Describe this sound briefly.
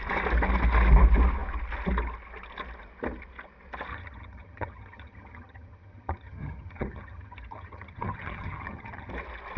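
Seawater splashing and sloshing against a surfboard and the camera mounted on its nose as the surfer paddles and sits on the board, with a heavy low rumble of water and wind buffeting the microphone.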